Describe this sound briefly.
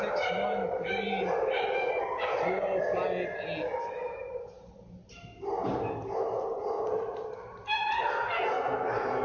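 Shelter dogs barking and yipping in the kennels, nearly continuous and overlapping, with two brief lulls.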